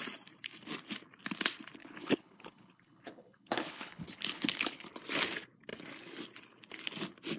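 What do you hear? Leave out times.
White fluffy slime squished and kneaded by hand, giving many short sharp clicks and pops.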